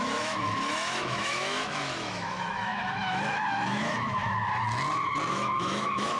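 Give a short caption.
A drift car's engine revving over and over in rising pulls while its rear tyres squeal and skid continuously through a slide. The squeal wavers in pitch.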